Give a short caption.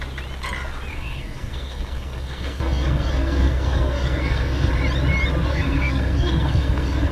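Birds calling.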